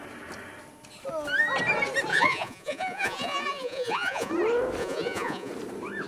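Children's high voices shouting and chattering without clear words, starting about a second in, with one voice wavering up and down in the middle.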